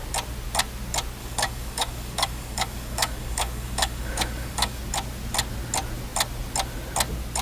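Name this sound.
grandfather clock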